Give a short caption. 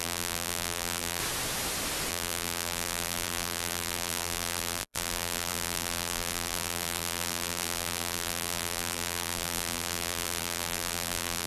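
Pink noise speaker-test signal, a steady even hiss, played alternately through the left and right stereo channels to check speaker wiring.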